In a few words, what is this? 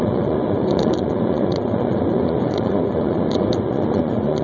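car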